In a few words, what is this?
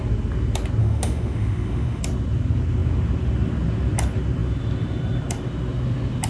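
computer clicks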